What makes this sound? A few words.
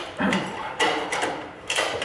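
ratchet strap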